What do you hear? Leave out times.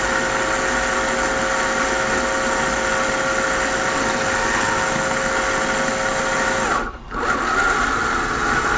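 Small electric turret traverse motor of a 1/6 scale Armortek M26 Pershing RC tank running steadily, its gear turning the turret ring, with a steady whine.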